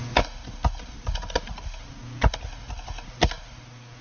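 A few faint, separate keystrokes on a computer keyboard, irregularly spaced about half a second to a second apart, as a short command is typed and entered.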